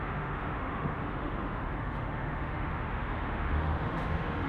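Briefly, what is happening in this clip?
Street traffic: a steady low rumble of motor vehicles.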